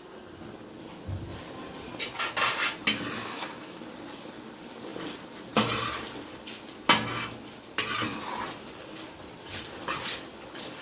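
Mutton chops frying in oil on a tawa, sizzling steadily, while a metal spatula scrapes and clanks against the pan to stir them: a quick run of scrapes about two seconds in, then single sharp strikes several more times.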